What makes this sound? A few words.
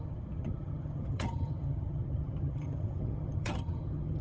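hammer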